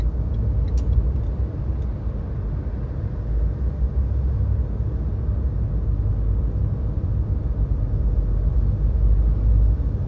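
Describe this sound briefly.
Steady road noise from a moving car: a continuous low rumble of engine and tyres.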